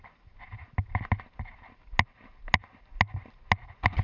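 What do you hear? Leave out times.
Footsteps of a paintball player moving on grass and sand, with gear rattling.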